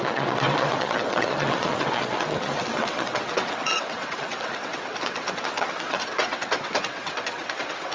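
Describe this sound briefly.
Narrow-gauge miniature steam train running, heard from the carriage just behind the locomotive.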